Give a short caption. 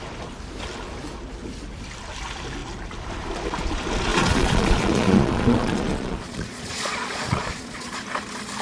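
Sea water washing and lapping against a rocky shore.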